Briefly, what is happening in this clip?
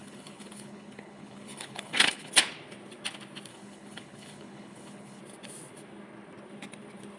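Printed sticker sheets being handled and separated: crisp paper clicks and crackles.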